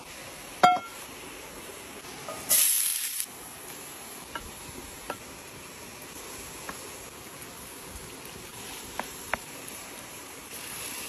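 Outdoor campfire cooking: a sharp metallic clink about half a second in, then chopped meat hits a hot frying pan and sizzles loudly, dying away within a second. Light taps of a wooden spoon against the pan follow, and the sizzling swells again near the end, over the steady rush of a small waterfall.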